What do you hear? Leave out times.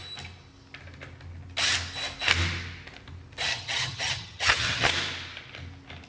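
Cordless DeWalt power driver running bolts in.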